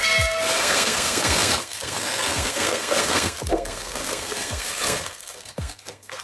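Thin plastic wrap crinkling and rustling as it is peeled and pulled off a watch by gloved hands, thinning to a few light crackles near the end. A brief chime-like tone sounds just after the start.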